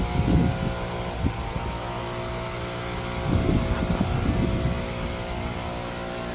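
A motor engine running at a steady pitch, with a few low gusts of rumble over it; the engine sound cuts off sharply near the end.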